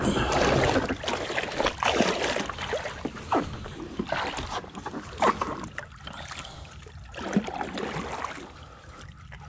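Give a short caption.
Stand-up paddleboard paddle strokes in calm lake water.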